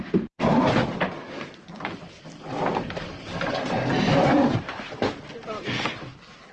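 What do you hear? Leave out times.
Indistinct men's voices talking and calling to each other while they work.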